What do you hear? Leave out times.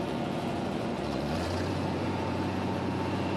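Oliver 1800 tractor's six-cylinder engine running loud and steady.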